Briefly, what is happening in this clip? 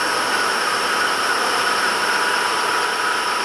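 Wood lathe running steadily while a spiraling tool's toothed cutter wheel is held against the spinning wooden cane blank, cutting a spiral texture into it: a steady whine over a cutting hiss.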